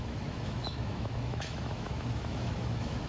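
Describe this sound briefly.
Cleaver chopping cooked pork stomach on a thick plastic chopping board.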